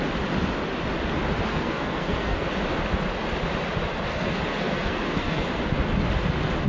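Steady rushing of river water, with wind buffeting the microphone in low gusts near the end.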